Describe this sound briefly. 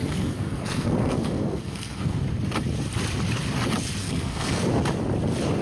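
Wind buffeting the microphone over the rush of water along a Nacra 20 catamaran's hull under sail, with frequent short splashes as the hull throws spray.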